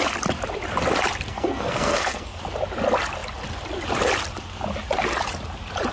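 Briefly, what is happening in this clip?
Footsteps wading through shallow seawater on a tidal flat.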